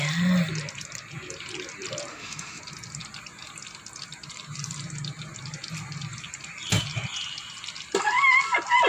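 Handling of a slow cooker's glass lid and ceramic crock: one sharp knock about six and a half seconds in, then a few quick clinks with a brief ringing tone near the end, over a faint low hum.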